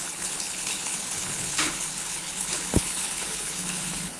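Breaded potato-and-cheese balls deep-frying in hot oil, a steady sizzle with crackling. A single sharp click sounds about three seconds in.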